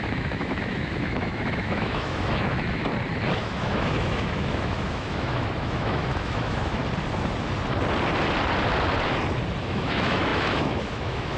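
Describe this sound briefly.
Wind buffeting a GoPro Hero 7 Black's built-in microphone at riding speed.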